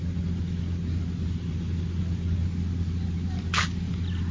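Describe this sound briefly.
Steady low rumble.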